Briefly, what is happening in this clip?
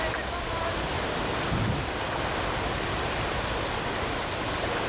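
Steady, loud rush of whitewater pouring over a canoe slalom course's drop and rapids.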